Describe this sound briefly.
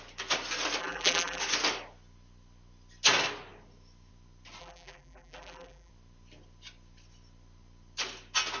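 Clanks, rattles and knocks from the sheet-steel floor of an FJ40 Land Cruiser body tub being pressed and worked by hand to get it lying flat.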